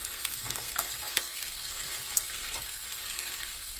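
Chicken pieces frying in their own rendered fat in an uncovered metal roasting pan: a steady sizzling hiss with scattered crackles and pops, a lot of noise.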